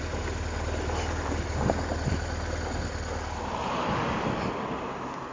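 BMW R1200 R's boxer twin engine running at low speed as the motorcycle rolls to a stop, with wind buffeting the helmet microphone. The low engine hum cuts out about three and a half seconds in, leaving the wind noise.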